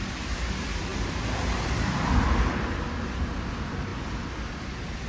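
Steady rushing noise of a moving passenger train heard from a carriage window: wheels running on the rails and air rushing past. It swells briefly about two seconds in, then eases.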